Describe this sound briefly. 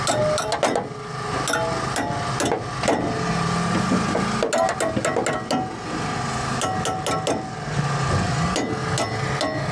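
Hammer blows on the steel of a Ford Mondeo banger racing car: a long run of irregular sharp strikes, some single, some in quick clusters, many leaving a short metallic ring.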